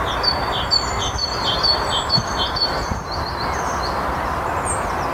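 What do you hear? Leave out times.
Outdoor birdsong: high, quick chirps from small birds repeat throughout over steady background noise.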